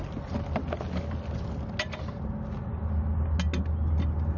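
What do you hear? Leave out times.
A large log being rolled with a Log Ox steel cant hook: scattered wooden knocks and scrapes with metal clinks from the hook, over a steady low rumble.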